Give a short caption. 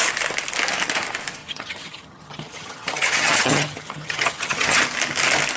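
Crinkling and rustling handling noises in irregular bursts, with scattered sharp clicks and knocks.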